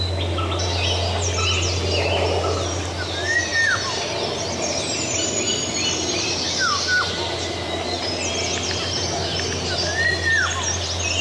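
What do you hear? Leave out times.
Many wild birds calling at once in a dense chorus.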